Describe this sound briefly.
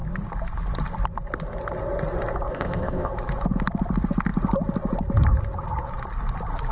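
Muffled underwater sound picked up by an action camera in its waterproof housing: a low rumble and sloshing of water that swells and fades, with many scattered clicks.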